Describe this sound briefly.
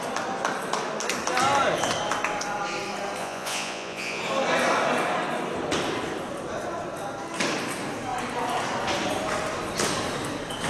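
Table tennis balls clicking off bats and tables, many short sharp hits from several games at once, mixed with people's voices.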